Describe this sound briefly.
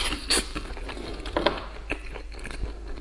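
Close-miked chewing and slurping of braised long green beans in sauce: a steady run of wet mouth noises and bites.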